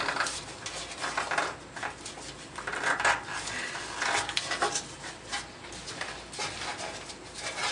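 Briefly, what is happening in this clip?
Gloved hands working rubber exhaust hangers onto the steel hanger rods of a 1994–97 Honda Accord's exhaust pipe: irregular short clinks, knocks and rubbing of metal and rubber.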